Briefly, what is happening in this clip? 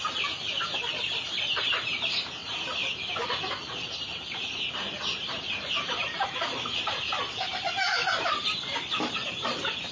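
Flock of young chickens clucking and peeping in a steady high-pitched chorus. A few louder calls stand out.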